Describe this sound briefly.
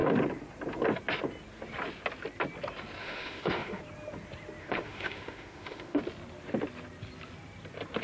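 Gear being moved about in a small wooden rowing boat: irregular knocks, thumps and clatter against the hull and seats.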